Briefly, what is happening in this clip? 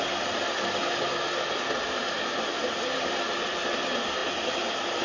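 Handheld hot-air blower running steadily: a whooshing rush of air with a faint motor whine. It is heating a phone's glued back cover to soften the adhesive before prying.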